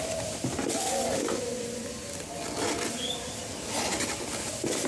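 Packing tape being slit and peeled off a cardboard parcel: short rasping rips about a second in and again near four and five seconds.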